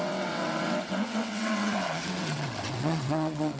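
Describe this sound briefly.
Rally car engines revving hard through corners, one car after another. The pitch climbs and drops again and again as the drivers shift gears and come off and back on the throttle.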